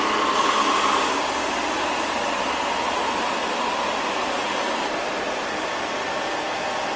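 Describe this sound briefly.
ILIFE LL-306 (X500) robot vacuum cleaner running on a tile floor.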